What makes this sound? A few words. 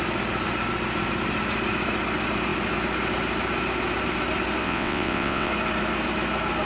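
backhoe loader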